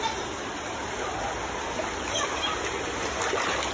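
River water flowing steadily, with a brief splash about three and a half seconds in.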